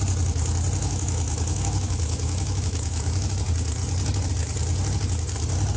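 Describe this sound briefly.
Monster truck's supercharged V8 running at a steady idle just after starting.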